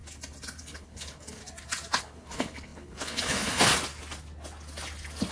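Handling of gift packaging: scattered knocks and clicks, with a louder rustling scrape about three seconds in, over a steady low hum.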